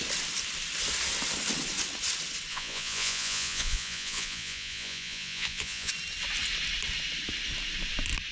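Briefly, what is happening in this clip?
Crackling rustles of grass, leaves and soil as gloved hands dig up and pick wild mushrooms, over a steady high hiss.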